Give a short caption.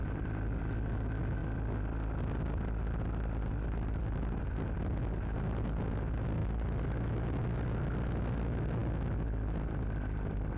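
Norton Commando's parallel-twin engine running at a steady cruise while riding, heard from an onboard camera with a dense low rumble of wind and road noise. The engine note holds fairly even, without sharp revs.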